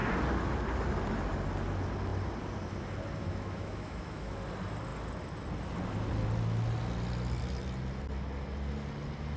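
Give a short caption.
Street traffic: a steady low rumble of running engines.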